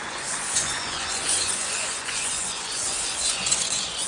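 Aerosol spray-paint cans hissing in repeated short bursts as paint is sprayed onto a wall.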